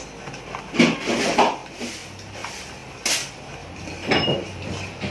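Marinade being mixed in a stainless steel bowl: about five irregular knocks and clatters against the bowl, a couple of them with a brief metallic ring.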